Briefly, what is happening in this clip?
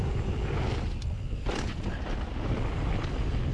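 Wind rushing over the microphone of a mountain bike at speed on a dirt and gravel trail, with the tyres rolling and the bike rattling over the rough ground.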